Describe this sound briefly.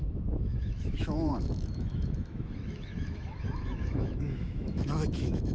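Steady wind rushing over the microphone.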